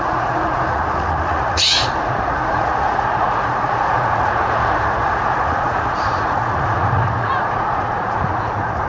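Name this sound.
blue jay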